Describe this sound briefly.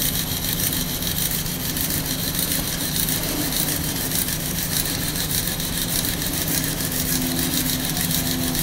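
DigiHero 3D pen's small filament-feed motor whirring steadily as it pushes PLA through the hot nozzle, starting just after a click.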